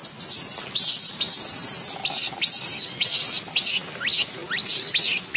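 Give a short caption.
Newborn macaque squealing.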